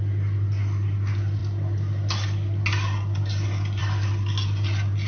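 A spatula stirring and scraping against a stainless-steel pan of watery upma, with strokes about two seconds in and again near the end, over a steady low hum.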